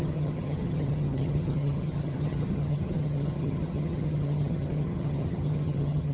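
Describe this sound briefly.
Cabin noise of an Airbus A320 taxiing, heard from a window seat beside the wing: its CFM56-5A1 engines running at low taxi power, giving a steady low rumble and hum that does not rise or fall.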